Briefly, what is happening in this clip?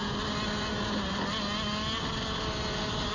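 TM KZ-R1 125cc two-stroke shifter kart engine at racing speed, heard from on board the kart. Its pitch keeps rising and falling as the kart accelerates and slows through the corners.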